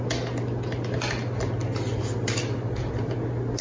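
Tarot cards being handled and laid down on a table: a few soft clicks and taps, then one sharper snap near the end, over a steady low hum.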